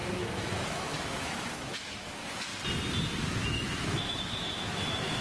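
Heavy monsoon rain falling steadily, a dense hiss of rain on surfaces; a low rumble joins about two and a half seconds in.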